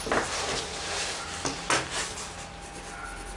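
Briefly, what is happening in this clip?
Graphite pencil scratching on drawing paper in short strokes.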